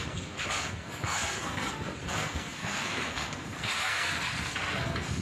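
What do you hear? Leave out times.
Goods train of covered freight wagons rolling past close by.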